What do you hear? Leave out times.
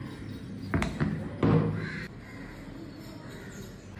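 Containers set down one by one on a table, a few sharp knocks.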